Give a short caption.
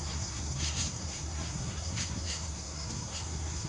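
Crickets chirping steadily in the background over a low hum.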